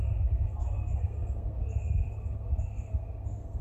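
Birds calling: a run of short high chirps, several a second, with slower, lower drawn-out notes between them, over a steady low rumble.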